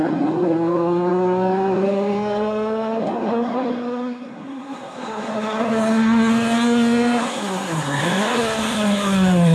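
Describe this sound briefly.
Race car engine running at high revs on a slalom hill climb, its pitch dropping and climbing again several times as the car brakes and accelerates through the corners.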